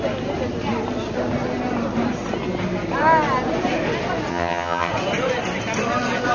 Roma, Porta Portese, sunday market
Sunday market at Porta Portese is basically divided into two sections that strech along two diverging streets. On the first, on Via Portuense, mainly new non-cotton clothes and other plastic products of ecologically doubtful origin are on offer. On the second, on Via degli Orti di Trastevere, there are wooden frames with and without faded photographs, rusty candelabres, and vestimentary leftovers of by-gone eras to be found. The recording was made on the first.